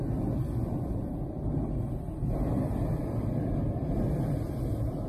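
Hot air balloon's propane burner firing overhead: a loud, steady rushing blast that starts abruptly and cuts off near the end.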